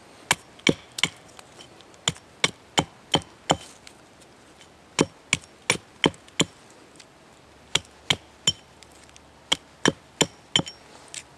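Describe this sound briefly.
Batoning.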